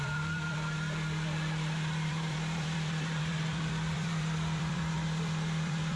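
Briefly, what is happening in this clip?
Front-wheel-drive hatchback doing a stationary burnout.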